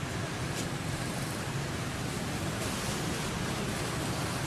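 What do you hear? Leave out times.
Steady outdoor background noise: an even hiss with a low rumble underneath, with no distinct events.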